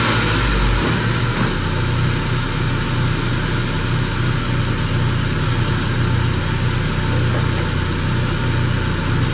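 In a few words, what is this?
car engine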